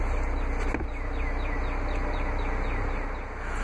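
Steady outdoor background noise with a low hum and a single sharp click a little over half a second in. A faint run of short, falling chirps comes through the middle.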